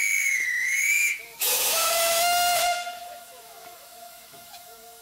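Corris Railway No. 7, a replica Kerr Stuart 'Tattoo'-class saddle-tank steam locomotive, sounds its whistle: one high steady note that wavers slightly before it stops about one and a half seconds in. Then comes a loud hiss of steam for just over a second as the engine sets off, dying down to a faint steady tone with a soft hiss.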